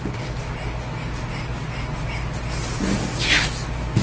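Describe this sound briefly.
Short puffs of air from a hand-squeezed rubber air blower bulb, blowing across wet alcohol ink on paper.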